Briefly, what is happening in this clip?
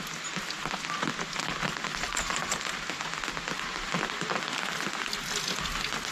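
Water pattering and dripping: a steady spatter with sharper drops and splashes scattered irregularly through it.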